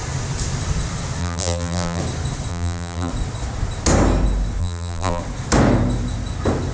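Chopping blade striking through chicken onto a wooden stump block: about five sharp chops with a few lighter knocks between them, the two loudest about four seconds in and just before six seconds, over a steady low hum.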